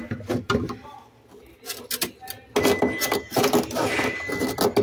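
Plastic clattering and clicking as a refrigerator's evaporator fan cover panel is handled and shifted, in irregular bursts that are densest in the second half. A thin steady high tone sounds faintly behind it.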